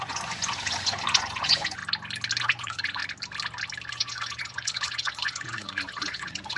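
Thin, watery engine oil, thinned by motor-flush solvent, pouring out of the oil pan and splashing and dripping into a drain pan, over a low steady hum.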